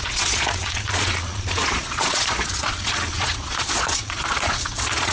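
Irregular rustling and crackling with scattered small clicks, the handling noise of a handheld phone being carried while walking, with footsteps mixed in.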